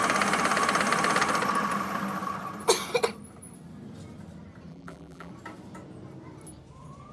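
Metal lathe running with a drill bit cutting into a small metal part held in a four-jaw chuck, then spinning down over a couple of seconds. A few sharp metal clacks come about three seconds in, followed by quieter light clicks.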